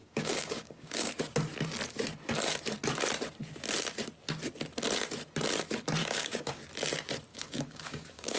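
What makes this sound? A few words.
slime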